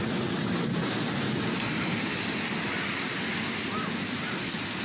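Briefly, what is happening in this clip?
Steady rain falling on a wet street, sidewalk and trees, an even hiss.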